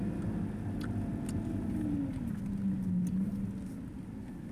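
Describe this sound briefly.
Car engine and road noise inside the cabin as the car drives: after a few clicks and a knock.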